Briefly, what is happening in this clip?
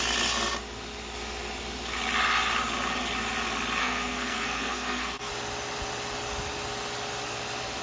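Electric belt grinder running, its abrasive belt sanding a wooden axe handle. The grinding hiss swells in spells as the wood is pressed to the belt and drops back as it is eased off, over a steady motor hum.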